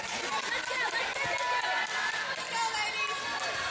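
Many overlapping voices of players and spectators talking in a gym hall, with short sharp clicks scattered through.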